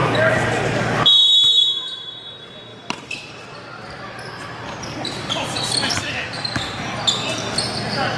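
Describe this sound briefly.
Basketball game sounds on a hardwood court: the ball bouncing and short knocks.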